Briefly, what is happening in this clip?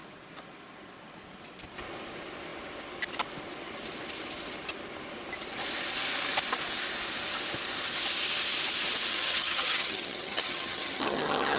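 Large aluminium pot of water at a rolling boil on a gas hob: a loud steady hissing and bubbling that swells and eases several times.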